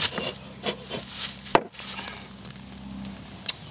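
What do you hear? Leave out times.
Knocks and clatter of a stone mortar and other ingredients being handled and set down on a rough wooden table.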